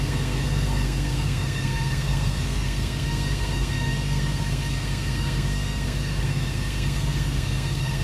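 Steady drone of running machinery: a constant low hum with several thin, steady high-pitched whine tones above it.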